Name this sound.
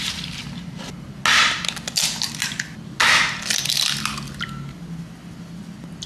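egg cracking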